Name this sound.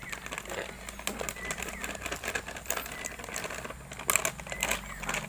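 plastic bag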